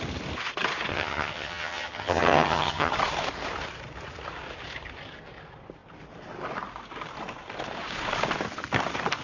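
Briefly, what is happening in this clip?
Skis sliding and carving fast through loose sand.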